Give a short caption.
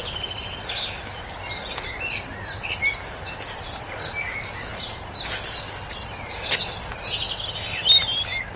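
Several songbirds singing and calling throughout, a busy mix of quick chirps, trills and sliding notes, over a steady low rumble.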